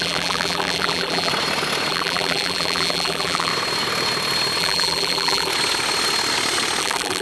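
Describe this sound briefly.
Diesel locomotive hauling a passenger train up a steep 1:40 grade, its engine working hard under load as it passes.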